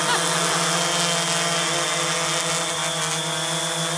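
DJI Phantom quadcopter hovering, its four rotors giving a steady, even buzzing whine made of several pitches at once.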